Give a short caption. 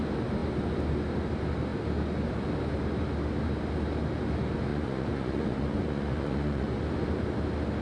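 Steady machinery noise from a car assembly plant floor, an even rush with a constant low hum and a faint high whine, unchanging throughout.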